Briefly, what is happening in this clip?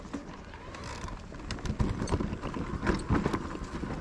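Enduro mountain bike ridden over rough trail: tyres on dirt and stones, with the bike's frame, chain and parts rattling and knocking irregularly throughout.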